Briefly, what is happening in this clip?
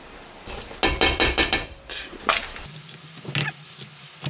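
Metal measuring cup scooping plaster of Paris and knocking against a stainless-steel stockpot.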